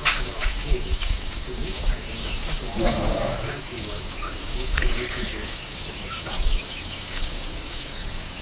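Steady high-pitched insect chorus, a continuous shrill hiss that pulses slightly, with faint low rumbles underneath.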